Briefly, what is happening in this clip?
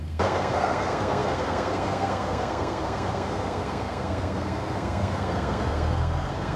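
A modern train running on the track.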